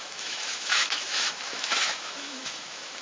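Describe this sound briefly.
Folding shovel digging into packed snow.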